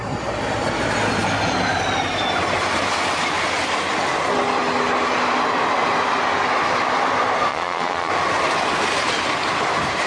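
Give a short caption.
A short, loud horn blast from a WDG4D diesel locomotive as it reaches the camera.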